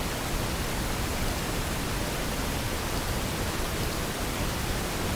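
Steady hiss of background noise on the narration microphone, with no other sound in it.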